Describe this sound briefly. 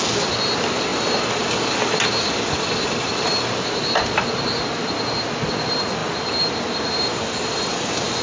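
Honey bees buzzing steadily around a colony disturbed during a comb cut-out, with a thin steady high tone over the buzz.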